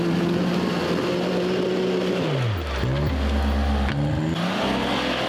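Off-road vehicle's engine revving hard and held at high revs, then dropping sharply to low revs about two and a half seconds in, and picking up again near the end.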